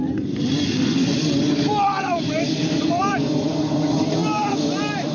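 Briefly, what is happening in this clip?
A pack of off-road racing motorcycles running and revving hard as they ride past and away up the track, their engines overlapping in a continuous din. Voices are mixed in.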